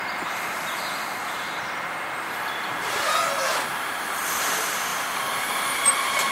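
A DB Class 422 S-Bahn electric multiple unit standing at the platform, its equipment giving a steady hum. About five and a half seconds in, a steady whine sets in.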